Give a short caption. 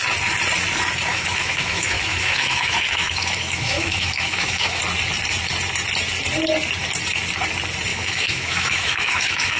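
Chicken wings sizzling and crackling in a nonstick frying pan, with occasional knocks and scrapes as tongs turn them. The crackling is the sign that the wings' juices have cooked off and they are nearly done and browning.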